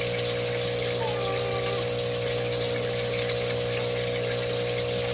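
Small electric pump running steadily with an even hum, over a constant wash of moving water.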